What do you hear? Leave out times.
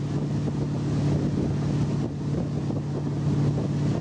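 Motorboat engine running steadily while towing a water skier, heard from on board with wind buffeting the microphone.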